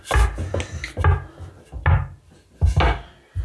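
Wooden rolling pin knocking and rolling on a countertop as dough is rolled out, a sharp thud about every second.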